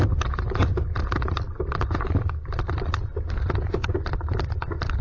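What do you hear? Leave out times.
Single outrigger canoe (va'a) paddled hard in a sprint start: rapid paddle strokes splashing and spray striking the hull and camera, many sharp irregular splashes over a loud steady low rumble.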